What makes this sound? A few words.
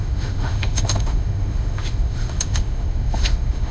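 hand tool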